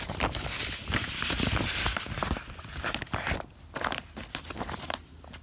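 Paper documents and plastic binder sleeves rustling and crinkling as they are handled and slid into place, with many small sharp ticks. Busiest in the first three seconds, then quieter with only scattered ticks.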